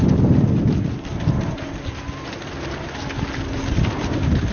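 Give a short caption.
Many runners' footsteps on a grass and gravel path.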